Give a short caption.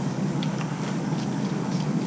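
Bicycle tyres rolling over a paved trail strewn with fallen leaves.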